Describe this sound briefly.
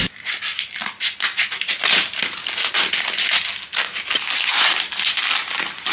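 Brown paper wrapping and white paper crumpled and pulled open by hand.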